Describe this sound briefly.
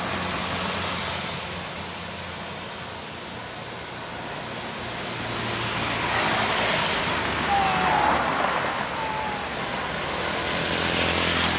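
Heavy diesel trucks driving slowly past one after another, their engines a low drone with tyre and road noise.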